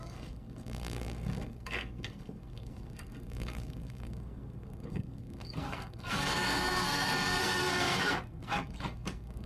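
A cordless drill drives a screw through a small metal bracket of a bookcase restraint strap. It runs steadily for about two seconds past the middle, then stops sharply. Light clicks and handling knocks come before and after.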